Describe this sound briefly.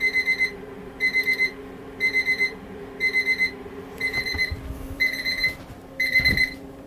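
Darkroom timer alarm beeping.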